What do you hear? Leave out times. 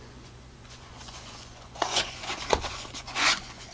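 Flashlight retail box being opened and unpacked by hand: irregular taps, scrapes and rustles of packaging.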